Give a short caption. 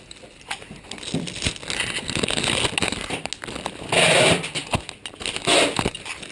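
Thin plastic bag crinkling and rustling in irregular bursts as it is handled.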